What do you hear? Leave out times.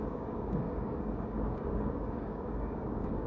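Steady low background hum and hiss of room noise, with a few faint clicks.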